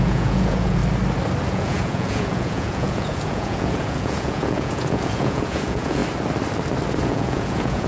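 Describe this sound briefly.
Heavy rain pouring steadily onto a paved street, with scattered drop splashes.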